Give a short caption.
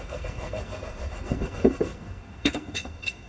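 Coconut being grated on a grater.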